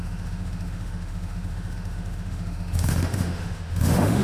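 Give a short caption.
Small-block Chevy V8 in a 1977 Chevy C10 running through new AP Xlerator stainless mufflers with no catalytic converters, with a slight rumble. It idles steadily.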